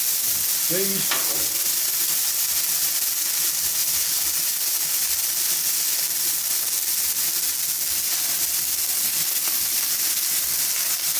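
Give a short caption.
Beef smash burger patties sizzling steadily on the hot steel top of a Char-Griller flat iron griddle.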